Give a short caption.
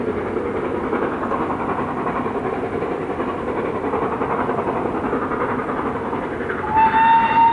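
A GWR Castle Class steam locomotive working out of sight, a steady rumble of exhaust and running noise.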